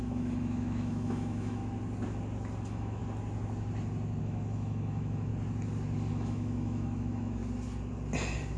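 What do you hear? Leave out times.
Steady low machine hum that stays even throughout.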